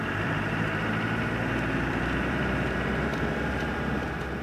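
Land Rover Defender 110 driving on a dirt track: steady engine and tyre noise, heard from a camera mounted above the bonnet. The sound cuts off abruptly right at the end.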